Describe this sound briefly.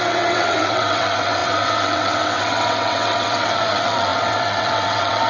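Farm tractor's engine running under load, driving a mill that is grinding dry corn stover: a steady, loud machine drone with whining tones that waver slightly in pitch.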